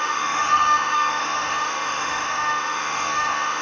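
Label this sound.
boat engine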